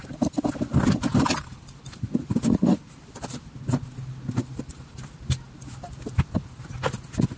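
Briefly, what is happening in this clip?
Table knife spreading peanut butter on a slice of bread: short rasping scrapes mixed with irregular sharp clicks and taps of the knife.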